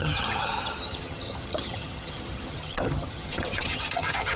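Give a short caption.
A cloth rag scrubbing the plexiglass hatch lens with acetone, rubbing hard to work old stuck-on sealant gunk off.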